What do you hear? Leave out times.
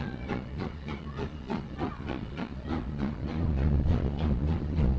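SR S15 class 4-6-0 steam locomotive No. 506 working toward the listener: a fast, regular chuff of exhaust beats over a steady hiss of steam, growing louder as it draws close.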